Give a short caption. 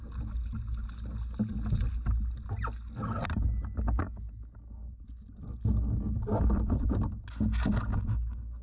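On-water sounds from a fishing kayak at sea: a steady low rumble, with irregular knocks, scrapes and splashy bursts of water and gear against the hull.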